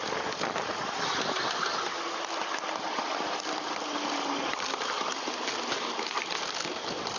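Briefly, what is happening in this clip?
Fairmont rail speeder riding along the track: a steady, noisy rush of wheels on rail with the motor under it and scattered clicks and knocks.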